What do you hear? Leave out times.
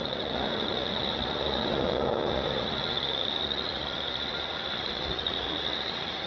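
A chorus of pond frogs calling together, a dense, steady high-pitched chorus of repeated calls, with some lower calls mixed in and a steady low rumble underneath.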